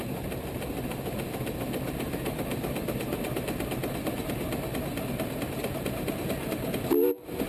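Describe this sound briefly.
110 hp Case steam traction engine pulling against a belt-driven brake.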